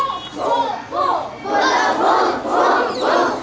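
A group of children shouting out together in a string of about six short calls, each rising and falling in pitch.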